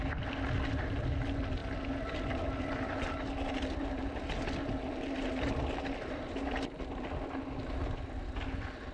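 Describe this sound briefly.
Mountain bike riding a dirt trail, heard from a handlebar-mounted action camera: a steady drone and low wind rumble, with tyre noise and short rattles and clicks from bumps in the trail.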